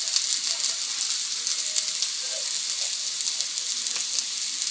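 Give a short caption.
Meat sizzling on a barbecue grill: a steady hiss with scattered crackles and pops of fat dripping onto the heat.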